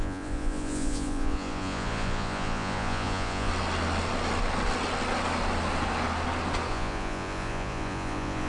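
Farm diesel engines running: first a John Deere 9510 combine's engine runs steady, then a John Deere tractor towing a Rhino rotary stalk mower drives past, its noise building to a peak about five to six seconds in and easing after.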